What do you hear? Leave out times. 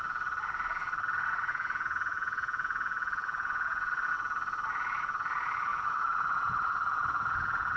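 Many frogs calling together in a dense, steady pond chorus.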